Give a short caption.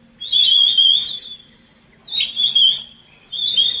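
Pine grosbeak calls.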